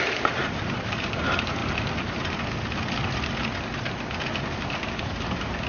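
Rain falling steadily, with scattered small ticks of drops.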